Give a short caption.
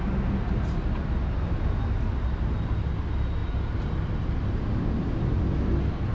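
City street traffic.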